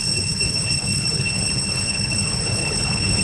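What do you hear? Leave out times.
A steady high-pitched drone holds one pitch, with its overtones, throughout.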